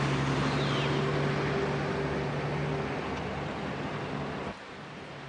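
Street traffic: a nearby motor vehicle's engine hums over a steady rush of road noise, then the sound drops suddenly about four and a half seconds in.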